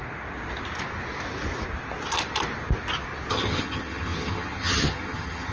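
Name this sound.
rifle handling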